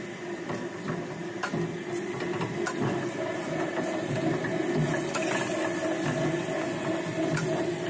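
Electric-motor-driven chopping machine running with a steady hum as its blades chop neem leaves and twigs fed into the hopper. Several sharp cracks stand out, about two seconds apart, where branches are cut.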